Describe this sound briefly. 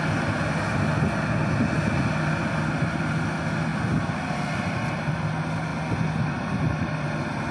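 Crawler-tracked rice combine harvester running steadily while cutting and threshing rice, its engine note steady under a dense mechanical clatter.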